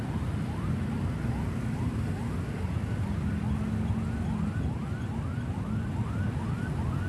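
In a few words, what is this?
siren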